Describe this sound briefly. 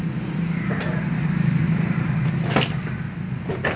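Steady high-pitched chirring of night insects, likely crickets, over a low hum, with scattered sharp crinkles and clicks of a woven plastic sack as a cat pounces and scrabbles on it.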